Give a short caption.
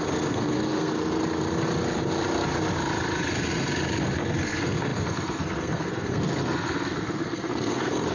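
Engine of a homemade tractor running steadily, its pitch wavering slightly up and down.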